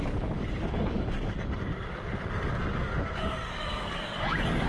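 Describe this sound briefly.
Brushless electric motor and drivetrain of a Traxxas Sledge RC monster truck whining up and down in pitch as it speeds up and slows, with rumble from the tyres and chassis.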